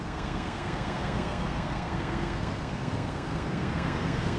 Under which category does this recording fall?
Soundscapes > Urban